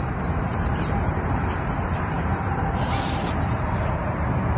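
Steady high-pitched insect trilling, such as crickets, over a low background rumble.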